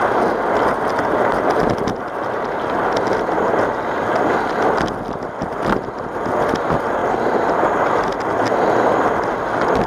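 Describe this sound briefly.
Steady rushing wind noise on the microphone of a camera riding on a moving bicycle, with tyres rolling on asphalt. A few sharp knocks come through.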